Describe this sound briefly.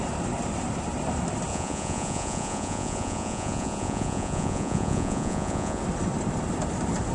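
John Deere 5530 tractor-mounted Dasmesh 912 rice combine harvester running steadily under load, cutting and threshing: engine and threshing machinery together in one continuous din, with a faint high whine above it.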